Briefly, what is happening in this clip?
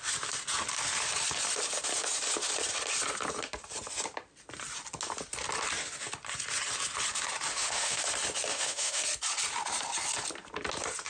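Sheets of stiff, buckled gesso-coated paper rustling and crackling as they are lifted, flipped and shuffled by hand.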